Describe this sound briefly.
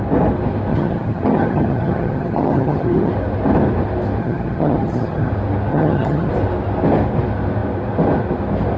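Nankai Main Line express train running at speed, heard from aboard: a steady rumble broken by frequent, irregular clacks of the wheels over rail joints.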